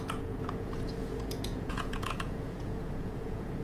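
Typing on a computer keyboard: irregular key clicks, with a quick run of them about two seconds in.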